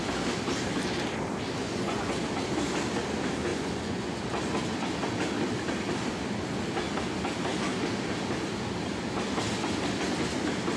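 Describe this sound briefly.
Freight train of LPG tank cars rolling past, a steady rumble of steel wheels on the rails.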